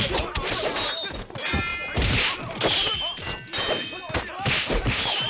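A scuffle: repeated thuds and blows with a few ringing metallic clangs, mixed with short shouts.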